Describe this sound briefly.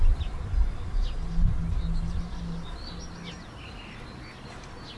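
Small birds chirping outside, with scattered low thumps of household handling.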